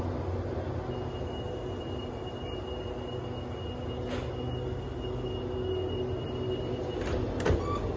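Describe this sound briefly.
Stainless-steel passenger coaches rolling past close by, a steady rumble of wheels on the rails.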